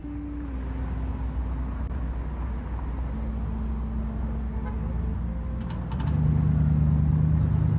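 Street traffic: car engines and tyres rumbling steadily, growing louder about six seconds in as a car passes close.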